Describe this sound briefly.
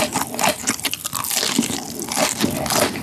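Close-miked eating of a crispy hash brown waffle with bacon and cheese.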